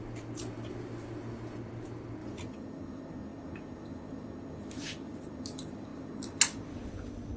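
Salmon grilling on a wire rack over a small tabletop clay grill: sparse sharp crackles and pops over a steady low hum, with one louder pop near the end.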